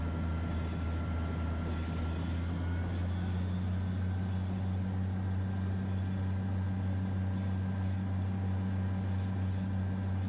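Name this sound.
diesel locomotive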